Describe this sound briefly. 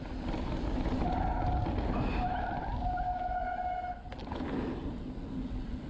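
Ibis Ripmo AF mountain bike rolling fast down a dirt singletrack, its tyres and frame giving a continuous rattling rumble.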